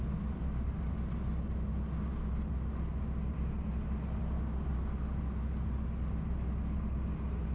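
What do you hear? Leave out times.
Inside the cab of a MAN TGX truck cruising on the motorway.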